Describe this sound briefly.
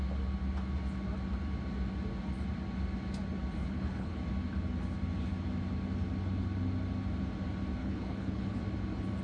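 Steady drone inside a Boeing 737-900 airliner cabin.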